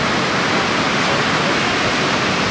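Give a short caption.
Heavy ocean surf breaking and washing in steadily, a dense, even hiss without pauses.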